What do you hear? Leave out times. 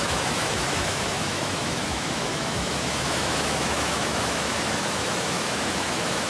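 Fast-flowing mountain stream rushing steadily.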